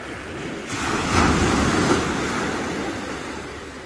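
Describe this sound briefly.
Sea waves breaking on the shore: a steady wash of surf.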